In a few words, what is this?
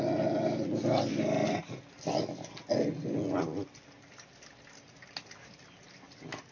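dog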